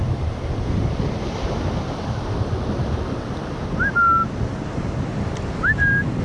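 Wind buffeting the microphone over the sound of surf. About halfway through and again nearly two seconds later comes a short whistle, each a quick upward slide into a brief held note.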